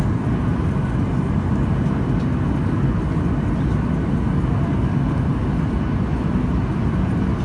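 Steady cabin roar of a Boeing 737-800 in flight: its CFM56-7B jet engines and the airflow over the fuselage, heard from a seat over the wing, a deep even rumble with no change in pitch.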